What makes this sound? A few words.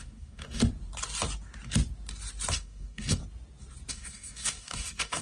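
playing cards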